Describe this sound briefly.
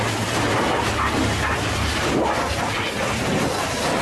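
High-pressure washer lance spraying water onto the mud-caked steel chassis and leaf springs of a small dump truck: a steady rushing hiss.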